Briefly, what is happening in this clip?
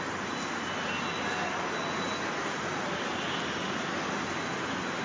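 Steady street ambience: a constant hum of road traffic with indistinct background voices.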